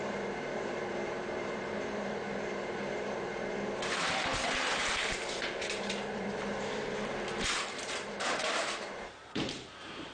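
A person blowing their nose into a tissue: one loud, noisy blow lasting about a second, roughly four seconds in, then two shorter blows a few seconds later, over a steady electrical hum. A few short knocks follow near the end.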